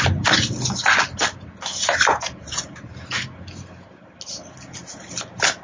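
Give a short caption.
A deck of tarot cards being shuffled by hand: quick, irregular runs of crisp clicks and snaps as the cards slide against each other, broken by a few short pauses.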